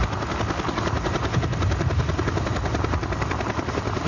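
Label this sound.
helicopter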